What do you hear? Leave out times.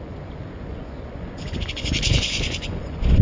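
Goldfinches at a tube seed feeder.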